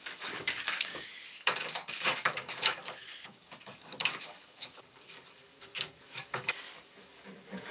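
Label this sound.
power tool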